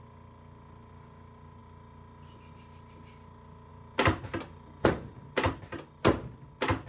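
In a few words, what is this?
drop table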